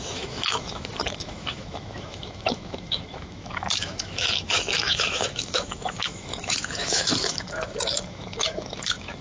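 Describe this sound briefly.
Close-miked chewing and wet lip-smacking as chicken curry and luchi are eaten by hand, with many irregular sharp mouth clicks and smacks.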